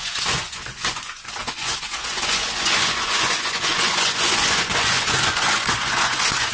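Clear plastic protective film being peeled and lifted off a diamond painting canvas, rustling and crinkling irregularly, with one sharp click near the end.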